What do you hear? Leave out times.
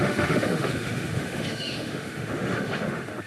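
Outdoor city ambience from a handheld camera, changing abruptly at each edit.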